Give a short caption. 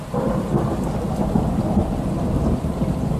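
Steady rain falling.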